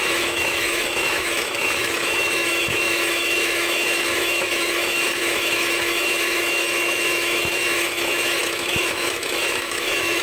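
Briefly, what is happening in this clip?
Electric hand mixer running steadily at speed, its beaters whipping heavy cream that has already doubled in volume.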